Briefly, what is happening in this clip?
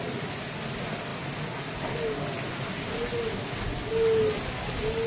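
Heavy rain falling on the walkway's sheet-metal canopy and paving, with water running off the rock face, making a steady hiss.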